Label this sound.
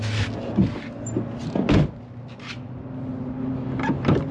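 car door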